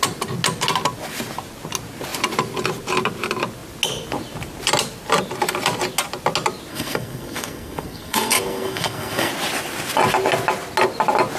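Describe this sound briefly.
Irregular metallic clicks, taps and scraping as water pump pliers and gloved hands work a car's mechanical thermostat and its wire frame into an aluminium thermostat housing.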